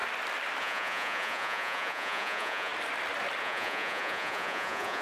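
Crowd applauding: dense, steady clapping that holds at the same level throughout.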